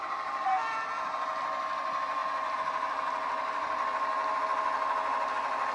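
Recorded EMD diesel engine sound of an Irish 141 class locomotive, played by a Loksound 5 DCC sound decoder through the model's small onboard speakers. It runs steadily under power as the model moves. A horn note cuts off just at the start.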